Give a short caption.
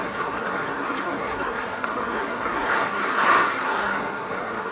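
Steady road and engine noise heard inside a moving car.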